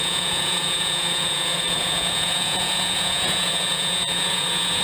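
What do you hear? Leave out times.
Hexacopter's six electric motors and propellers running with a steady high whine over a lower hum, heard close up from a camera carried on the craft.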